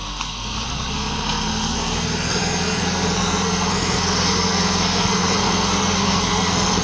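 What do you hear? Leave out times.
Caterpillar D7R bulldozer's diesel engine working under load as it pushes into brush.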